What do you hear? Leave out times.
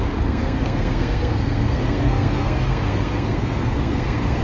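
Steady low rumble of road traffic, with the constant hum of a vehicle engine running nearby.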